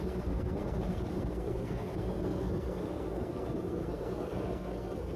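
Outboard motor of a tour launch running steadily, with water and wind noise, a little quieter near the end.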